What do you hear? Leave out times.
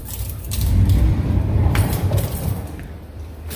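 A pocket door pulled out of its wall pocket by its flush pull and slid open, with a few low thumps, a longer rumbling stretch as it runs, and some sharp clicks and rattles of the hardware.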